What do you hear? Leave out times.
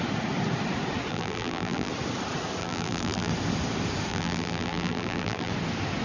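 Steady noise of a thunderstorm's wind and rain, with a few faint ticks.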